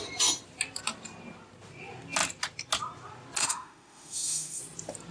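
Typing on a computer keyboard: a few scattered, irregular keystrokes with pauses between them, one sharper key hit a little after the middle.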